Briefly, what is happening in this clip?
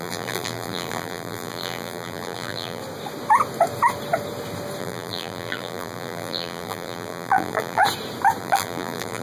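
A three-week-old puppy whimpering: short, high squeaks in four groups of a few squeaks each, with quiet gaps between the groups.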